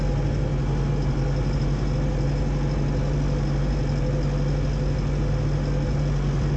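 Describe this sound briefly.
New Holland T4.75 tractor's diesel engine running steadily, heard from inside the cab, with a steady whine over the drone.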